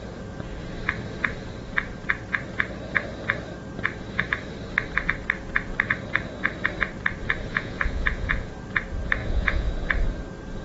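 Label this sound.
clicking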